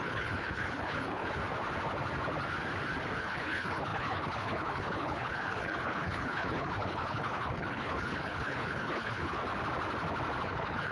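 A wall of horn loudspeakers blaring at full volume. The sound is a steady, heavily distorted wash, with a high tone that swells and fades slowly and never drops out.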